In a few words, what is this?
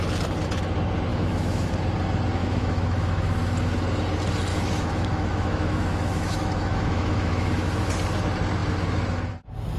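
truck engine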